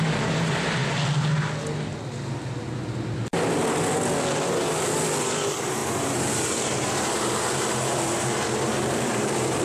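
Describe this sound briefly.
Dirt-track race cars running at speed, a dense mass of engine noise.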